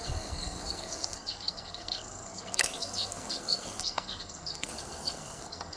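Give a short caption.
Small birds chirping on and off, short high calls scattered throughout over a faint steady background.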